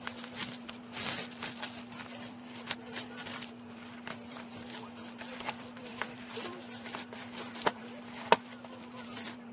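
A thin plastic protective sleeve rustling and crinkling as a tablet is handled and laid back into its cardboard box, with a sharp tap about eight and a half seconds in. A steady low hum runs underneath.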